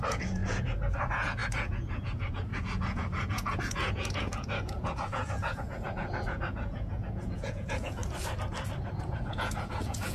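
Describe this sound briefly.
A dog panting in a quick, even rhythm.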